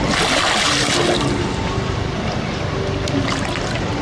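Pond water splashing once, a loud burst just under a second long about half a second in, as someone moves through the water; then lighter water noise.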